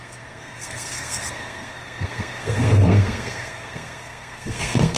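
Handling noises from laptop repair work: the plastic bottom cover and the laptop being moved on the workbench, with a dull thump about three seconds in and a quick cluster of sharp clicks and knocks near the end.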